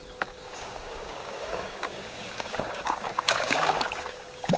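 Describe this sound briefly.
Water splashing and sloshing in a few irregular bursts as someone wades in a shallow river.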